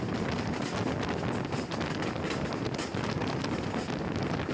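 Heavy wind buffeting on the microphone over the running sound of a British Rail Class 45 diesel locomotive on the move.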